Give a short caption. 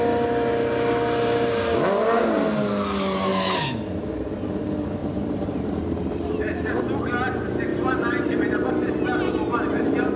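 Sport motorcycle engine held at high revs during a drag-racing burnout.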